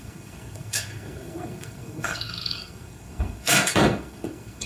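Toy blaster being shot: a faint click about a second in, then two sharp cracks close together a little past halfway, the louder of the two first.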